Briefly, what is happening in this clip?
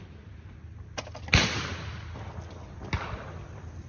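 Shotgun shots at a sporting clays course, about a dozen at uneven intervals.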